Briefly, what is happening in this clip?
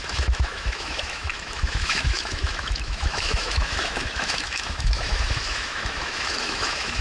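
Sea water sloshing and splashing against a floating shark cage at the waterline, with irregular dull knocks as waves slap the camera.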